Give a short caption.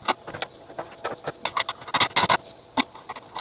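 Wooden spacer blocks, washers and nuts being fitted over the threaded steel rods of a homemade bowl-glueing press and the nuts run down, an irregular scatter of small clicks, taps and light metal rattles.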